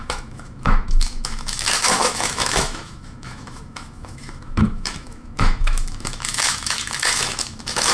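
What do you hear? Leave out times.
Trading card pack wrappers tearing and crinkling as packs are opened and cards handled.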